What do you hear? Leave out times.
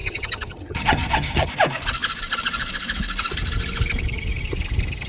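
Hand tools cutting wood: long stretches of rough scraping and rasping strokes from a hand plane and a handsaw working the board.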